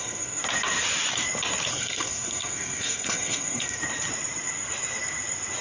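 Crickets chirring steadily in a high, continuous drone, with several short sharp clicks in the first half.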